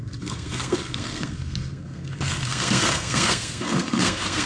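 Crinkling and rustling as a new handbag and its packaging are handled, growing louder about halfway through.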